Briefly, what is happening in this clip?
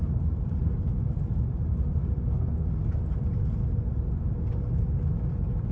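Loud, steady rumble of an Airbus A330-900neo heard from the passenger cabin during landing.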